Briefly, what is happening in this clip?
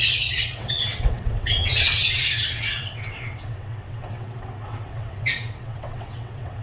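Lovebirds (Agapornis) calling with sharp, high-pitched chirps.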